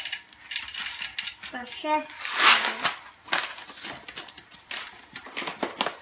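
Paper bag of coffee beans crinkling and rustling as it is handled and opened, with a few light knocks and clinks.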